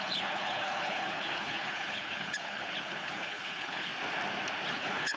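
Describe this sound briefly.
Outdoor ambience: a steady hiss with short, high bird chirps scattered throughout.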